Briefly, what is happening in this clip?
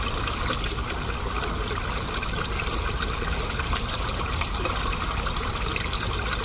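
Water running steadily in an agricultural irrigation channel.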